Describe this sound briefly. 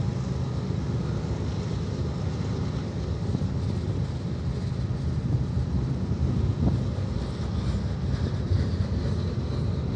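Freight cars of a long train rolling past close by: a steady rumble and hiss of steel wheels on the rails.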